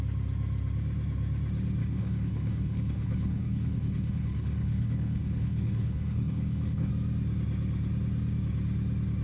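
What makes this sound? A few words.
motorcycle engine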